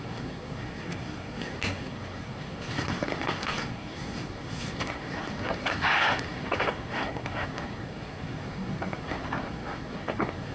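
Thin black plastic trash bag rustling and crinkling in short bursts as it is handled and folded over a kite frame, with one sharp click about one and a half seconds in.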